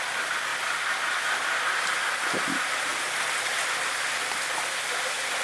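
Several motorized LEGO trains running at once on plastic track: a steady, even whir and rattle of their motors and wheels.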